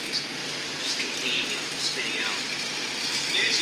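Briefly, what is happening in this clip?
Steady rushing background noise of a glassblowing hot shop, the furnaces and exhaust fans running, with people talking quietly in the background.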